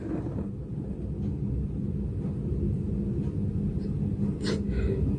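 Steady low background rumble with a faint hum, and a short sharp click about four and a half seconds in.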